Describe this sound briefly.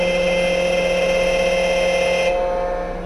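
Xtool automatic key cutting machine running, its motor and cutter whining steadily as it mills a Mercedes key blade.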